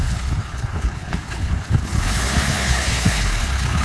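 A Renault Kangoo compact van's engine running and pulling away, its low engine hum building from about halfway through. A few light knocks come in the first two seconds.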